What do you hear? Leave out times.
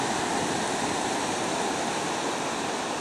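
Ocean surf breaking on a beach: a steady, unbroken wash of waves.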